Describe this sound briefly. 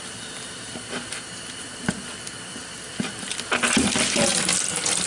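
A few faint clicks.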